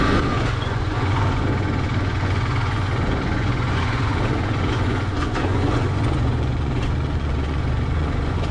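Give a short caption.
Yamaha motorcycle running along the road, a steady engine note mixed with road noise.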